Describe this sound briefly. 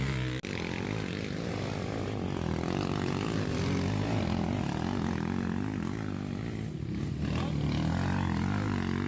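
Racing quad (ATV) engines revving and passing by, the pitch rising and falling as the riders accelerate and back off, with a few abrupt jumps in the sound.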